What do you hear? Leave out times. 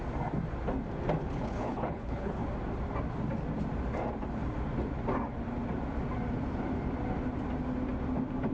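Running sound of a JR 205 series 600 subseries electric motor car, whose traction motors have external cooling fans.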